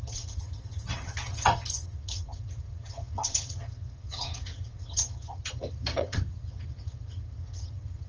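Kittens playing among cat toys on a rug: scattered soft taps, rustles and clicks at irregular times, over a steady low hum.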